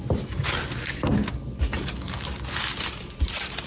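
Parchment paper crinkling and rustling as yeast dough is rolled out and pressed on it with a wooden rolling pin, with a few short knocks in between.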